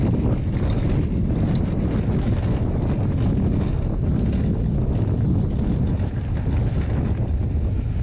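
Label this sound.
mountain bike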